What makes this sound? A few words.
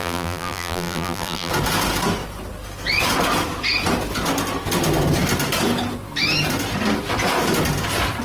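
canary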